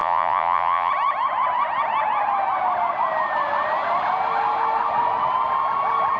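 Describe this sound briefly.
Several emergency-vehicle sirens from a convoy of ambulances and a police car sounding together.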